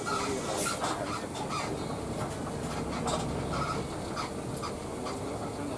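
Cabin noise inside a moving coach: a steady rumble of engine and tyres on a wet road, with occasional light ticks and rattles.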